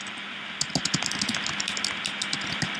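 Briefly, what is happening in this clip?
Typing on a computer keyboard.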